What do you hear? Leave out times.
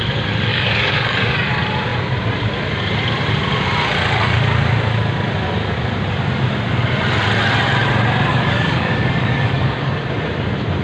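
Road traffic noise.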